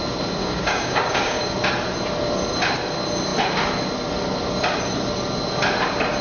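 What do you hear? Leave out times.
Observatory dome of the Infrared Telescope Facility rotating: the drive runs with a steady mechanical noise and a faint steady hum.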